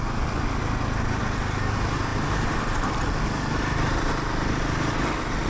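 Royal Enfield Himalayan 450's single-cylinder engine running steadily while riding, mixed with steady road and wind rush.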